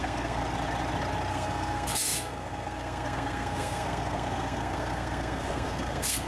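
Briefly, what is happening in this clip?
Semi tractor's diesel engine idling steadily, with several short, sharp hisses of air from the truck's air system.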